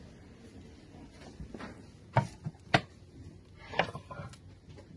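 Wooden serving boards knocking against one another as they are handled on a shelf: a few sharp, hollow clacks, the loudest about two and a half, three and four seconds in.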